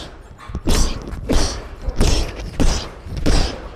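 Boxing gloves striking a hanging Geezers heavy punch bag, six power punches in a row, about one every two-thirds of a second, each a sharp thud.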